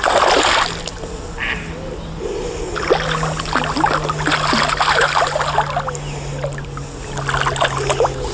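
A hooked carp thrashing in shallow margin water, making splashing bursts near the start, in the middle and again near the end, over a steady low hum.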